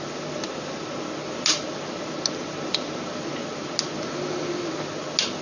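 Lock pick and tension tool clicking in the keyway of a Master Lock 410 lockout padlock: six short, sharp clicks at uneven intervals, the loudest about one and a half seconds in.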